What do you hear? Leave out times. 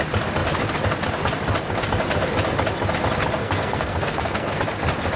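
Many vintage stationary engines running at once, a dense overlapping clatter of knocks and exhaust beats with no single engine standing out.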